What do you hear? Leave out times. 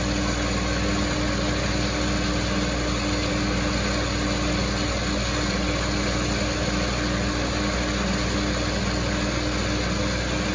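Massey Ferguson 165 tractor engine running steadily while mowing hay, a constant drone with an even hiss over it.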